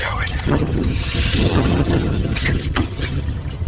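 Wind buffeting the camera microphone, a deep rumble with a hiss over it, under muffled voices, with two short knocks near the end.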